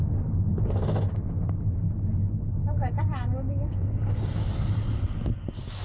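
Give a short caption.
City bus engine heard from inside the passenger cabin.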